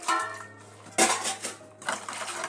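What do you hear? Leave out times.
Dishes being washed by hand: a glass bowl and metal pots and bowls clink and knock against each other in a plastic basin, with water splashing and pouring off them. There are a dozen or so sharp clinks at irregular intervals.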